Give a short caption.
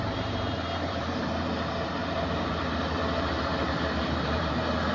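Diesel engine of a heavily loaded multi-axle cargo truck pulling uphill under load, a steady low engine drone that grows slightly louder as the truck draws close and passes.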